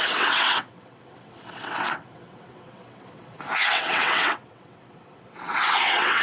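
Aerosol can of Gaps & Cracks expanding foam sealant hissing through its straw applicator in four short spurts, each about a second long, as foam is dispensed; the second spurt is weaker.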